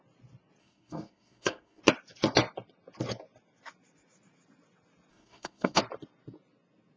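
Stiff cardstock being handled, folded and creased with a bone folder: a run of short, sharp crackles and taps, loudest about two to three seconds in and again about six seconds in.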